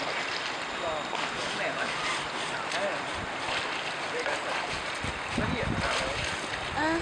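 Steady outdoor hiss with faint, distant voices and light splashing of swimmers in the water.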